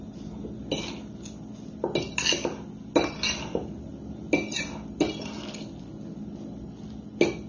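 A metal fork stirring oats and beaten egg in a ceramic bowl, clinking and scraping against the bowl in irregular taps, with a lull in the second half before one last clink.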